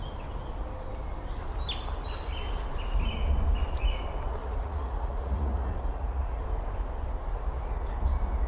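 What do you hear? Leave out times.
Steady low rumble and hiss of open outdoor ambience, with many short, faint high chirps scattered throughout.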